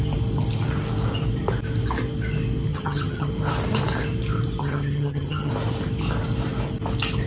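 Wet, sticky chewing and mouth smacks from eating handfuls of rice mixed with curry by hand, heard as irregular short clicks and squelches over a low steady hum.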